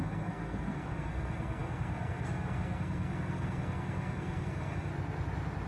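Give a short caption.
Diesel railcar's engine running under power, heard from the driver's cab.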